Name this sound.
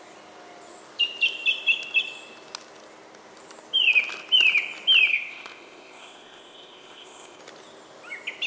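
bird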